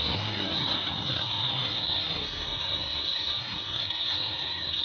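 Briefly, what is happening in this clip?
Steady high-pitched insect chirring with no break, over a low rumble.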